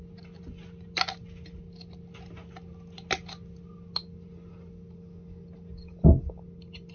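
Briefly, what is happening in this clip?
Scattered small clicks and taps of thin wire being bent and fitted around a small glass jar by hand.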